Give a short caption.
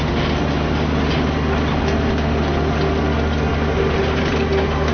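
Kubota BX compact tractor's three-cylinder diesel engine running steadily at an even speed, with constant rattling and clatter over it.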